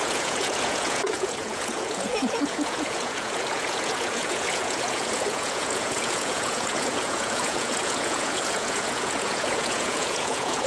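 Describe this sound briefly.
Shallow creek running over boulders and stones, a steady rush of water.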